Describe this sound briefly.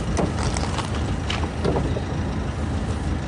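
Tailgate of a Jeep SUV being unlatched and lifted open.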